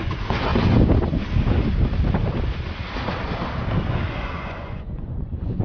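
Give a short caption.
Wind buffeting the camera's microphone while walking across snowy ice.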